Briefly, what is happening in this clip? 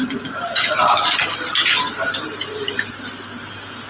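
A few short, sharp clicks and taps over a low, steady hum, with faint voices in the background.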